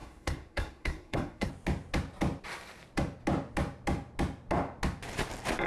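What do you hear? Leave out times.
Wooden rolling pin striking a sealed plastic bag of graham crackers on a countertop, crushing them into crumbs.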